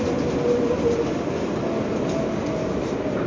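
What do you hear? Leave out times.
An R143 subway car running at speed on elevated track, heard from inside the car: a steady rumble of wheels on rail, with a faint whine that drifts slightly in pitch and a few knocks.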